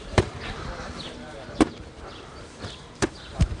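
A football being struck in play: four sharp thuds of the ball off feet and hands. The last two come in quick succession near the end.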